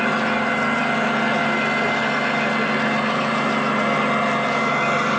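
Onboard sound unit of a radio-controlled Leopard 2A6 model tank playing a steady engine-idle sound through its small loudspeaker.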